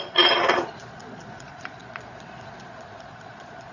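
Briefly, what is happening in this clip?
Swiss pocket watch movement ticking steadily and evenly: the watch is running.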